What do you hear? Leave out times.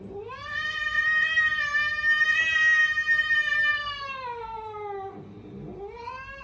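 Water splashing in a plastic tub.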